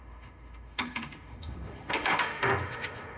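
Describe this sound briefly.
Piano string wire clicking and scraping against the tuning pins and cast-iron plate of a Steinway Model A grand as it is handled during restringing. A few light clicks come first.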